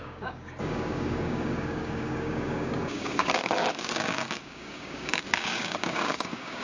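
Gravel pouring out of a slit bulk bag onto a gravel bed: a rattling rush with scattered clicks, growing denser near the end. Before it, for about three seconds, a steady machine hum.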